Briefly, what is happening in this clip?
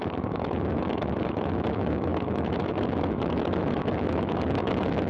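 Wind rushing over the microphone of an action camera on a bicycle coasting fast downhill: a loud, steady rush of wind noise that never lets up.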